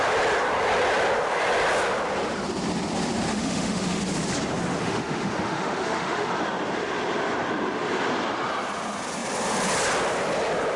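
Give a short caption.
Steam-hauled express train running past on the track.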